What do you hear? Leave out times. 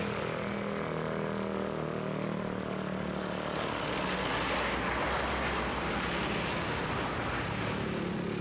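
Diesel engines of large intercity coaches running loudly under load as they pass close by on a climbing road.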